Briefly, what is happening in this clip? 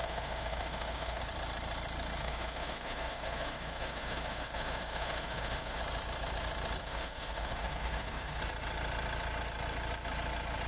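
Nissan Qashqai 1.5 dCi four-cylinder diesel engine running with diesel clatter, under a loud, steady, high-pitched squeal from the damaged alternator belt tensioner pulley.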